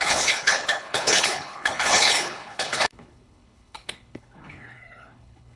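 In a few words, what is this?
dog bowl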